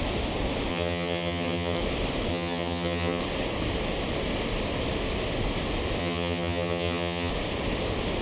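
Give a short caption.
Steady rush of water pouring over a low concrete weir into the river.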